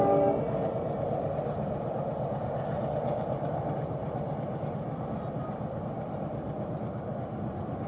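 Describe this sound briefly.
Distant ALCO diesel locomotive and its passenger coaches running, a steady rumble that slowly fades as the train draws away.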